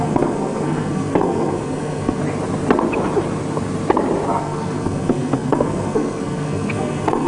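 Tennis rally on a hard court: sharp racket strikes and ball bounces about every second or so, over a steady low hum. Near the end a quick pair of hits comes as the point closes at the net with a volley.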